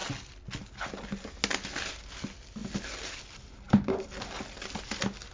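Plastic shrink-wrap crinkling and crackling as it is handled and peeled off a cardboard box, with a few sharper crackles among the rustling.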